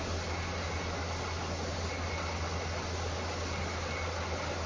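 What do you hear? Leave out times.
Borewell drilling rig running steadily: a loud, unbroken machine noise with a strong low drone under a wide hiss.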